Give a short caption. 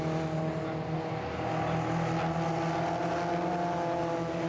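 Racing car engines running hard as several open-cockpit sports racers lap the circuit.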